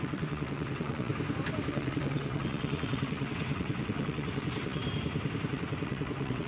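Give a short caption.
Steady engine running without a break, its level unchanged throughout.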